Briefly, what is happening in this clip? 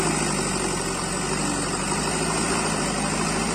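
JCB backhoe loader's diesel engine running under load as it works its front bucket in loose earth.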